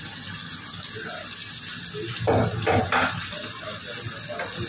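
Chicken and onion frying gently in a nonstick pan with a faint sizzle, and three light knocks of kitchenware close together about two and a half to three seconds in.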